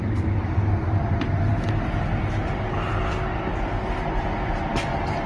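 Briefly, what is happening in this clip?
Steady low hum and rumble inside a standing Škoda RegioPanter electric multiple unit, its onboard equipment running, with a few light clicks and knocks.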